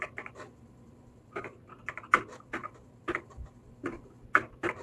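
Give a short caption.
Keys clacking on an Apple IIe keyboard.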